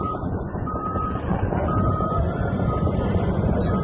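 Construction machine's backup alarm beeping about once a second, a single high beep, over the steady rumble of heavy machinery.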